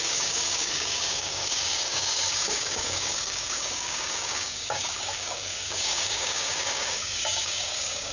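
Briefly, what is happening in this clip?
Cold tap water running into a stainless steel colander in a sink while cooked tapioca pearls are poured in from a pot and stirred. A few sharp clinks.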